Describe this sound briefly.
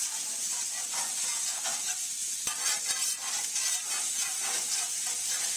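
Marinated chicken thighs sizzling and crackling on the hot grates of a gas grill, a steady hiss dotted with pops as juices drip onto the flames.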